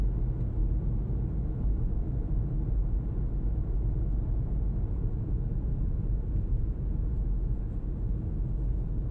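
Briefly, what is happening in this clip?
Steady low road and engine rumble heard from inside a moving car.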